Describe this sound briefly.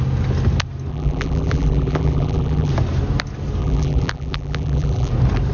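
SUV engine running at a steady low pitch as it crawls up a steep, rocky dirt trail, heard from inside the cabin, with frequent sharp knocks and rattles as the vehicle jolts over rocks.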